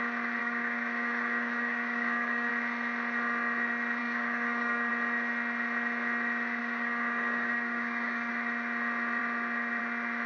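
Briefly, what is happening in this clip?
A radio-controlled model airplane's motor and propeller, heard from on board, running at a steady pitch at constant throttle over a haze of wind noise.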